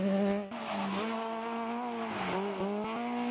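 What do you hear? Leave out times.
Rally cars on a tarmac stage, one after another, among them a Peugeot 207 rally car: loud engines revving hard, the pitch climbing and dropping over and over through gear changes and lifts for corners.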